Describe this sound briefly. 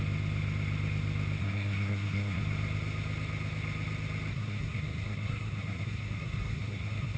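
Flatbed boom truck's engine running steadily with a low hum while driving the knuckle-boom crane's hydraulics to lift a pickup bed.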